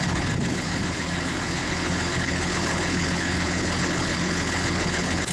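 Tractor engine running steadily at idle, a low even hum. It cuts off abruptly near the end.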